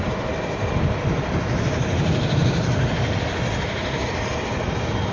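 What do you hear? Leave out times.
Boeing 777-300ER under pushback: a steady jet whine and rush.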